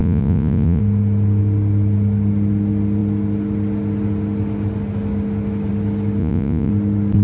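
Light aircraft's piston engine and propeller droning steadily, heard from inside the cabin. Near the end the drone jumps louder and begins to pulse.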